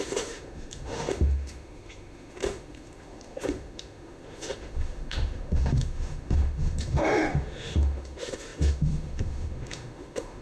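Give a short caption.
Close-up chewing and mouth sounds of a person eating fried egg with dal and rice by hand, along with fingers working the food on the plate. The sounds come as irregular small clicks and soft thumps.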